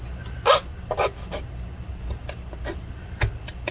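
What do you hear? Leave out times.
Scattered sharp clicks and scrapes of a blue plastic pry tool working glued battery cells and adhesive loose from the aluminium top case of a 15-inch Retina MacBook Pro, with a few louder clicks among them. A low steady hum runs underneath.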